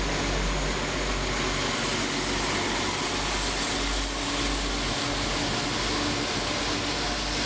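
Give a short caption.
West Midlands Railway diesel multiple-unit trains running past the platform.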